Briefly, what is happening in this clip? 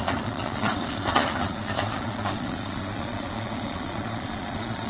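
Sumitomo hydraulic excavator's diesel engine running steadily under load as it works in deep mud.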